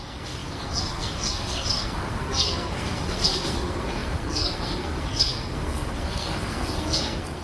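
Small birds chirping outdoors: short, high chirps repeating about once or twice a second over a steady low background noise, fading out near the end.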